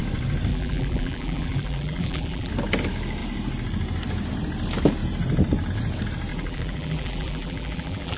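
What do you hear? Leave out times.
Boat engine idling steadily, with occasional sharp knocks and clicks from handling on deck.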